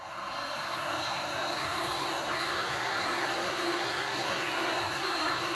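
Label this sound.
heat gun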